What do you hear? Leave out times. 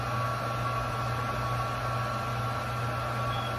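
Electric hot-air blower running steadily, a whirring hiss with a high motor whine, used to soften the plastic of a toy part so a pin can be pulled out.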